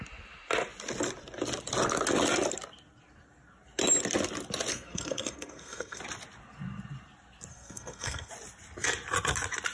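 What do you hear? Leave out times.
Hand handling of a stepper motor and a thin sheet-metal mounting plate being fitted together: irregular clicks, light metallic rattles, scrapes and rustles of paper and metal.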